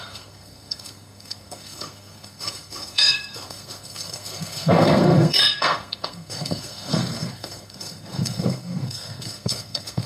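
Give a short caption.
A utensil stirring thick brownie batter in a glass mixing bowl, clinking and scraping against the glass, with a few sharper knocks.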